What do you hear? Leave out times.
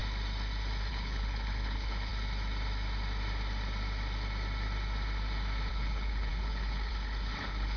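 2009 Case IH 7120 combine's diesel engine starting on a cool day.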